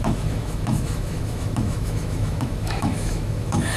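A pen drawing on a writing board, with about six sharp taps and light scraping as the strokes are made.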